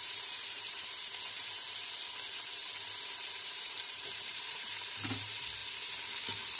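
Sliced onions and whole dried red chillies sizzling in hot oil in a steel pressure cooker, a steady frying hiss as the onions are browned. A few soft knocks come in from about four and a half seconds in.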